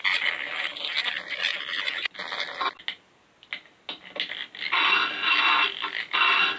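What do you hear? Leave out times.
Hand-cranked drill boring a 2.5 mm hole into a bicycle crank's axle: the bit scraping and grinding through the metal as the handle is turned.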